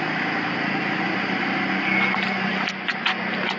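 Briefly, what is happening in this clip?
Outdoor ambience.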